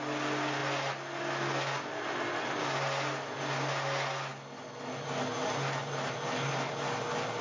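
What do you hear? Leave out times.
Drill press running at speed, spinning a cast fiberglass-resin piston blank in a homemade PVC collet, while a chisel clamped in a drill press vise scrapes against the blank to turn it down.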